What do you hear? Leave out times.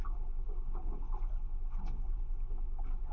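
Fishing boat's engine running steadily, a constant low rumble, with scattered clicks and knocks on board.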